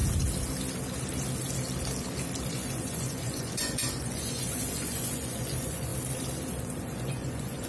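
Battered chicken tenders deep-frying in hot oil in a cast-iron Dutch oven: a steady bubbling sizzle, easing slightly near the end. About three and a half seconds in, metal tongs click twice in quick succession.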